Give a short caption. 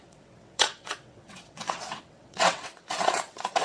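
Metal jewelry clinking and jangling as pieces are picked up and set into a clear acrylic drawer organizer, in irregular clusters of small clicks and rattles.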